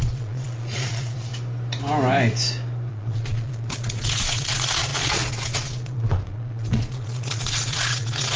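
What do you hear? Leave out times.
Trading cards in hard plastic holders and card packs being handled: scattered sharp clicks and taps of plastic on plastic.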